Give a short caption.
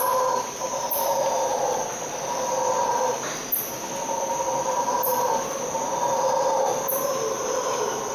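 Mantled howler monkeys roaring in long swells that rise and fall, over a steady insect buzz.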